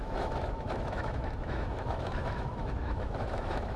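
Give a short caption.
Motorcycle riding along, its engine and tyre noise mixed with wind buffeting the helmet-mounted microphone.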